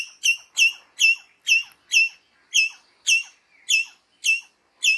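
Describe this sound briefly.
A palm squirrel calling over and over.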